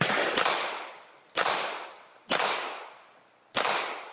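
Handgun shots: five in all, a quick pair near the start and then single shots about a second apart, each one's echo fading off behind it.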